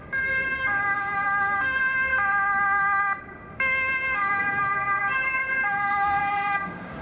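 Austrian ambulance two-tone siren passing by, alternating back and forth between two pitches. It breaks off briefly twice and stops about six seconds in, leaving the hum of city street traffic.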